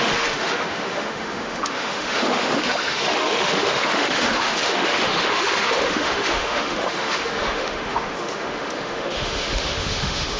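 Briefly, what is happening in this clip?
River water rushing, with swells of wind noise buffeting the microphone.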